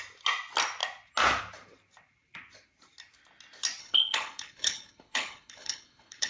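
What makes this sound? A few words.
distributor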